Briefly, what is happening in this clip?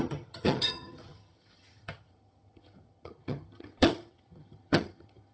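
A plastic airtight food container being handled on a wooden cutting board.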